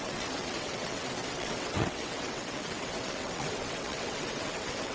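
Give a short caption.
Steady hiss of a heavy downpour and muddy floodwater running down a road.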